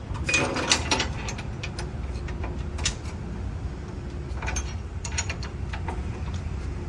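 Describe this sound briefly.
Irregular knocks and clinks of tools on metal, some briefly ringing, scattered unevenly through, over a steady low hum.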